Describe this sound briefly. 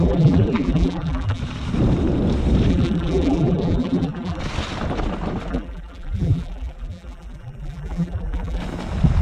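Enduro motorcycle engine running under load off-road.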